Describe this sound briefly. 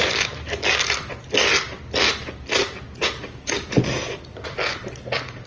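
Close-up slurping and chewing of enoki mushroom strands pulled from a spicy broth.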